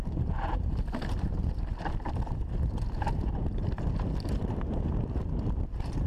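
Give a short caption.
Wind rumbling on the microphone of a mountain bike running down a rocky trail, with the tyres crunching over loose stones and the bike rattling and clicking over the bumps.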